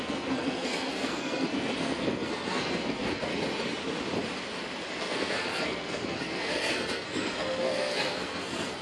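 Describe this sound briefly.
Double-stack intermodal container freight train rolling past, a steady rumble of its wheels on the rails with faint clicks.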